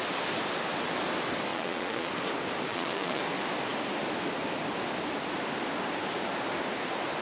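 Ocean surf washing through shallow water around pier pilings: a steady, even rushing.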